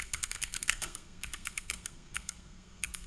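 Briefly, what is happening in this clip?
Fast, continuous typing on a 65% custom mechanical keyboard with Kailh Box Jade clicky switches, an aluminium plate and PBT keycaps.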